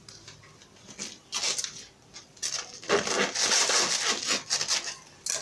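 Knife sawing through a round loaf of homemade wholemeal-and-semolina bread, a run of rasping strokes through the crust, loudest about three to four seconds in.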